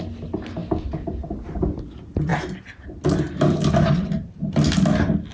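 A puppy's plastic toy ball rattling and knocking on a hardwood floor as the puppy noses and pushes it, in short clattery bursts with light clicks between, loudest in three bursts in the second half.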